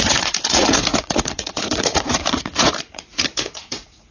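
A card pack wrapper crinkling and crackling as it is torn open and the trading cards are handled. The crackle is dense for about the first three seconds, then thins to a few separate clicks.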